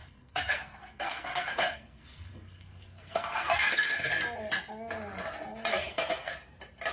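Metal pots and utensils clinking and clattering as they are handled, in irregular clusters of sharp strikes with short pauses between them.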